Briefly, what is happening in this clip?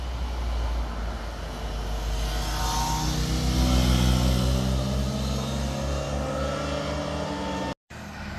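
A run of vehicle pass-bys on a winding road, cut together as short clips that each break off abruptly. It opens with a sport motorcycle's engine climbing in pitch as it accelerates out of a bend. Cars follow, the last a black Audi estate accelerating past with a rising engine note.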